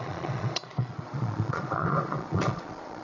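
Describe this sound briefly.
Low hum from a homemade valve amplifier and small speaker, with a few sharp clicks and soft knocks.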